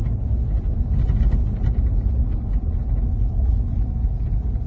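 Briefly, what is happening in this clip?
Steady low rumble of tyre, road and engine noise inside the cabin of a moving Lexus on a rough dirt road.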